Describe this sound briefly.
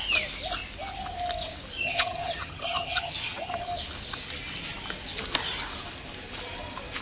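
Birds calling.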